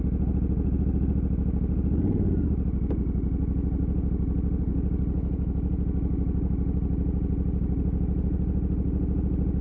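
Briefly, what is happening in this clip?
Honda Africa Twin 1100 DCT motorcycle's parallel-twin engine running steadily.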